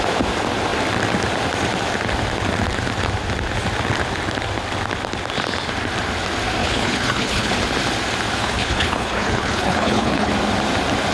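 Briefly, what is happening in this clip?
Cars driving slowly through deep floodwater, the water rushing and splashing around them in a steady wash, with engines humming underneath.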